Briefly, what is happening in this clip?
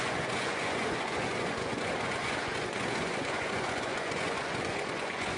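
Firecrackers packed inside a burning Ravana effigy going off in a dense, unbroken crackle of many small bangs, loud and steady.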